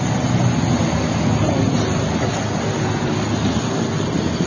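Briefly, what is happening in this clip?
Fast-flowing floodwater rushing across a road, a loud, steady roar.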